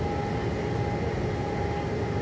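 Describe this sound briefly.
Rubber-tyred VAL208 automated metro train accelerating through a tunnel.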